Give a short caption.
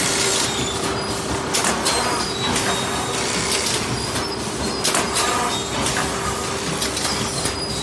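Automatic leno mesh bag cutting and sewing machine running: a continuous mechanical clatter of rapid clicks and knocks over a steady hum.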